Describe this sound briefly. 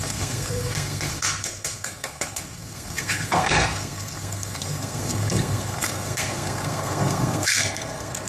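Eggs frying in olive oil inside bell-pepper rings in a nonstick pan, a steady sizzle.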